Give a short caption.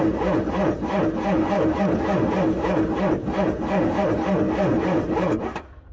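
Ford 7.3L IDI diesel V8 cranking on its starter without catching.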